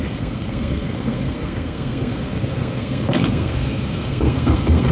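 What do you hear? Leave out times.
Ground pork frying in a large wok while a metal wok ladle stirs and scrapes it, with sizzling under the clatter of ladle on wok.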